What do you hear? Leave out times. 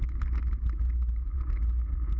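Mountain bike riding down a dirt forest trail, heard through a bike-mounted action camera: a steady heavy rumble of wind and trail vibration on the microphone, with frequent small clicks and rattles from the bike over the bumps.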